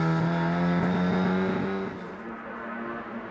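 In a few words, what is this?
car engine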